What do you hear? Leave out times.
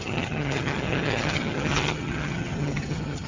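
Plastic strapping band being fed and pulled tight around a cardboard box on a strapping machine, with cardboard scraping and rustling as the box is shifted by hand. A steady low motor hum runs underneath.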